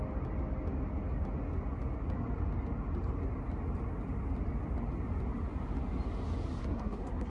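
Steady rumbling drone of an airliner cabin in flight, engine and air noise with no break.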